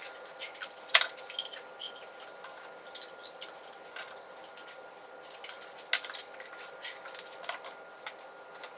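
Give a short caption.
Plastic supplement bottles being handled on a kitchen counter: caps clicking, contents rattling and bottles clattering down, many small sharp knocks in quick succession.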